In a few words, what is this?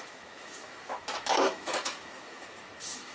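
rotary cutter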